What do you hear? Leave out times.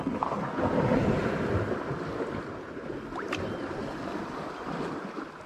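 Sea surf washing over shore rocks on an incoming tide, with some wind on the microphone.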